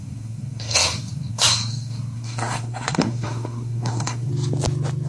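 Craftmade Copeland ceiling fan running, its motor giving a steady low hum that slowly grows louder. A few scattered clicks and knocks sound over it, with a sharp click about four and a half seconds in.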